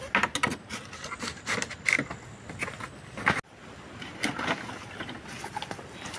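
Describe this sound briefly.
Bamboo poles knocking and clacking against each other as they are picked up and stacked into a woven basket: irregular sharp knocks.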